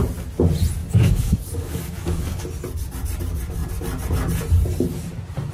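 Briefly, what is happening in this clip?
A cloth rubbing over a bathtub rim and wall tiles, wiping them dry in quick irregular strokes.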